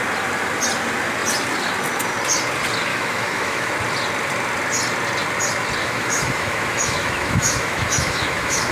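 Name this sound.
birds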